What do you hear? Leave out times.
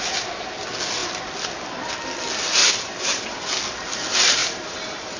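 Kitchen work at a food stall: quick clicks and knocks of utensils and a metal tray or dishes, with scraping and clattering.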